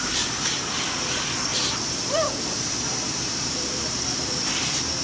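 Steady rushing background noise with a high hiss, broken by a few light clicks.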